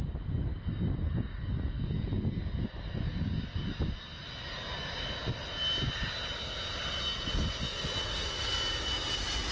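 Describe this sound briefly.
Antonov An-225 Mriya's six turbofan engines on landing approach.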